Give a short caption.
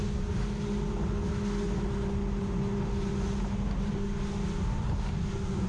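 Mercury Verado four-stroke outboard running steadily at cruising speed, an even drone under wind buffeting the microphone and the rush of the boat's wake.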